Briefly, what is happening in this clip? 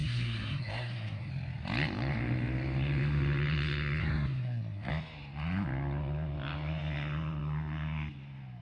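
Off-road motorcycles riding a motocross track, their engines revving up and falling back again and again as they ride past.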